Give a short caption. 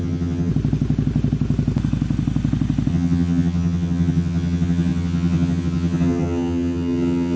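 Harley-Davidson V-Rod Muscle's 1250 cc Revolution V-twin idling through new slashcut stainless slip-on silencers, giving a deep thump.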